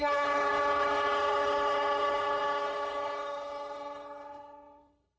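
A single long sustained tone, as for an intro logo, starting abruptly and fading away over about five seconds. It is rich and ringing, with a steady pitch.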